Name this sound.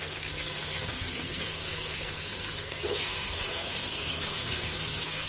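frying food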